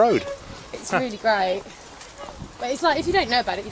Efford Walk Two: About Roman path - About Roman path